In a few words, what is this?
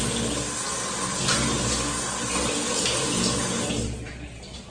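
water tap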